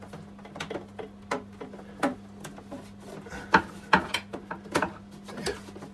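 Irregular clicks, taps and knocks of a screwdriver and a thick earth cable being handled against metal battery cases, loudest about three and a half seconds in, over a steady low hum.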